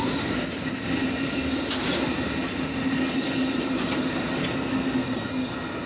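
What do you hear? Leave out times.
Amtrak Superliner double-deck passenger cars rolling steadily past at speed: wheels on the rails make a continuous rumble and hum.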